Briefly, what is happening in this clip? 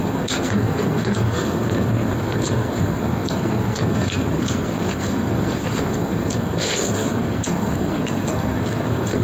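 Eating by hand from a steel plate: scattered small clicks and smacks as fingers scrape and gather rice on the metal plate and the mouth chews, close on a clip-on microphone.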